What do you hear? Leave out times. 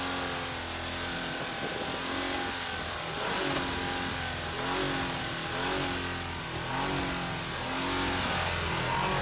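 Ford F-150 engine running hard, its revs rising and falling over and over. It is being run to destruction with pulverized limestone dumped into the oil.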